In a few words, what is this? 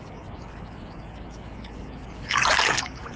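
fish splashing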